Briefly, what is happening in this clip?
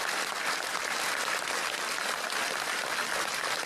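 Large audience applauding steadily, a dense mass of hand claps filling a big hall.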